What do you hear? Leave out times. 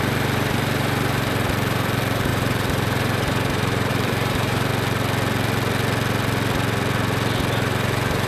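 Mountfield petrol lawnmower engine starting and running steadily.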